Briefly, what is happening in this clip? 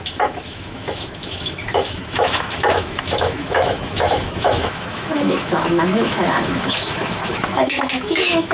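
Sharp clicks and knocks of kitchen utensils.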